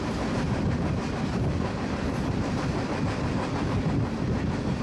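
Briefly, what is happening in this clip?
Freight train rolling along at speed, heard from aboard one of its cars: a steady rumble of steel wheels on rail with occasional faint clicks.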